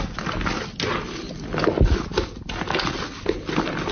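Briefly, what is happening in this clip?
Hands kneading and squeezing a large mass of foamy slime mixed with shaving foam, with continual irregular wet squelching and crackling and frequent soft low thumps as the slime is pressed and folded.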